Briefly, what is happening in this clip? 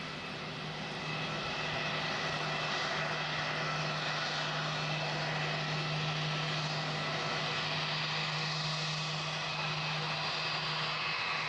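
Airbus A320-232's IAE V2500 turbofan engines at taxi power: a steady jet whine over a broad hiss, with a constant low hum underneath.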